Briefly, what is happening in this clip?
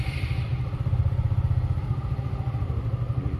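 Suzuki Gixxer 150 single-cylinder engine running.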